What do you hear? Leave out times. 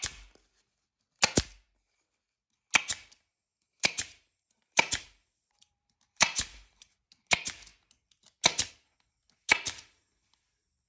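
Power stapler firing staples one at a time through rug fabric into a wooden footstool frame.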